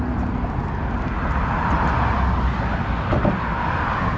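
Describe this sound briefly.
A road vehicle passing on the causeway beside the fishing catwalk.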